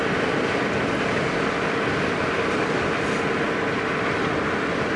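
Steady road noise inside a moving vehicle's cabin: tyres and engine running evenly along the highway, with a faint constant drone.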